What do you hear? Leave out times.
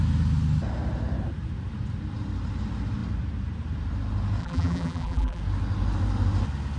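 Heavy six-wheeled military trucks with snow chains on their tyres, engines running and driving, a steady low rumble.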